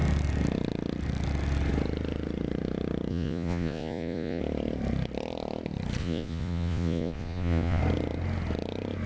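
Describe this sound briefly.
Honda Grom's small single-cylinder four-stroke engine running on a dirt trail, holding a steady note in stretches and easing off between them, with clattering knocks from the bike jolting over rough ground.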